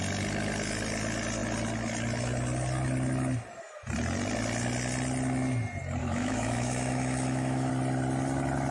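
Sand barge's diesel engine running hard under heavy load while pushing through shallow water. It drops out briefly about three and a half seconds in, and its pitch sags and recovers about two seconds later.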